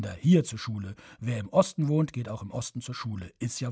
hanum - fremdenzimmer bei familie fock
Produktion: Deutschlandradio Kultur/Norddeutscher Rundfunk 2009
Hanum, Germany, 8 August 2009